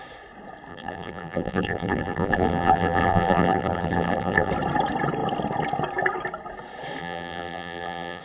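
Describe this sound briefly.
Scuba diver breathing through a regulator underwater.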